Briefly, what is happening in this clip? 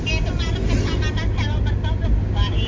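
Steady low rumble of a car's engine and tyres heard from inside the moving cabin, with a voice going on over it.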